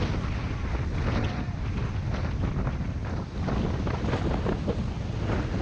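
Whitewater rapids of the Indus rushing and splashing around an inflatable raft as it is paddled through, with heavy wind buffeting on the microphone.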